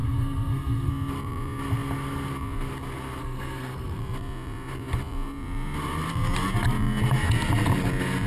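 Ski-Doo mountain snowmobile's two-stroke engine running steadily under the rider, then revving up about five and a half seconds in as the sled pushes into deep powder. Snow spray and knocks against the hood and windshield grow louder near the end.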